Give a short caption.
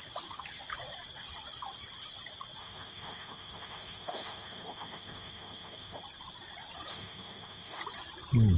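Tropical forest insects droning: a steady, high-pitched buzzing chorus that holds unbroken throughout.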